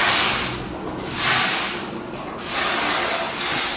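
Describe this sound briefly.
Broom bristles sweeping a concrete floor.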